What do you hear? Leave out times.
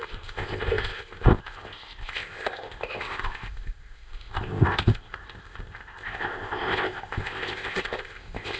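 Tall grass and weeds rustling and brushing against the body and camera as a person pushes through them, in irregular bursts with low rumbling handling noise from the jostled camera.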